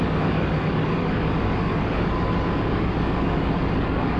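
Loud, steady engine-room noise of a bulk carrier under way: the ship's main diesel engine and auxiliary machinery running, with a deep, even hum.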